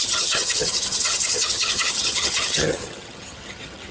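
Scratch card being scratched off by hand: faint, quick repeated scratching strokes on the card's coating, stopping about three seconds in.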